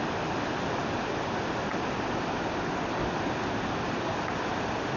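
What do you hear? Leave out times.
Steady rushing noise, even and unchanging, like running water or wind, with a few faint short clicks.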